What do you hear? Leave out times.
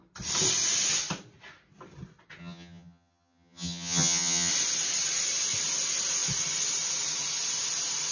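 Hunter TC150 tire changer hissing with compressed air in bursts while mounting a tire: two short hisses.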